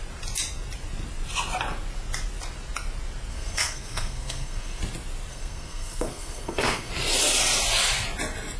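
Clear acrylic parts handled and slotted together on a wooden tabletop: scattered light clicks and taps of plastic on plastic and wood, then longer scraping rubs as the pieces slide into each other about two-thirds of the way through.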